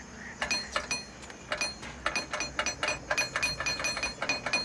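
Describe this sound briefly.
Chimes tinkling.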